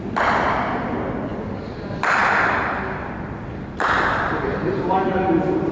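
Three cricket bat strikes on a ball, a little under two seconds apart, each a sharp crack that rings on in a large hall.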